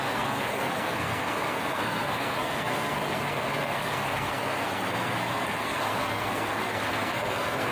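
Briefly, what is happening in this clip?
Heavy thunderstorm rain falling steadily: an even hiss of rain, with now and then a sharper tick of a single drop.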